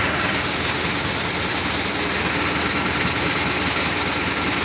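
Heavy crane engine running steadily while it holds a suspended steel load, a constant, even drone.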